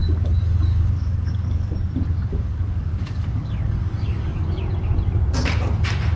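Small birds chirping, short falling chirps and a few thin whistles, over a steady low hum. Two short sharp rustling noises about two-thirds of the way through are the loudest sounds.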